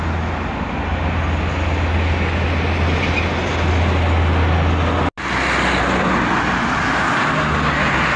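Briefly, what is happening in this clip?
A steady low engine hum over outdoor traffic noise.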